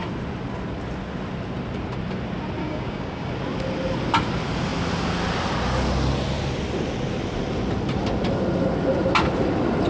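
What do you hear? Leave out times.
A Tatra T4SU tram running past on its rails: a rolling rumble that builds as it comes close and eases as it pulls away.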